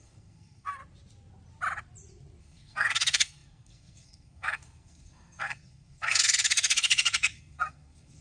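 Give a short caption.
White-crested laughingthrush (poksay jambul) calling loudly.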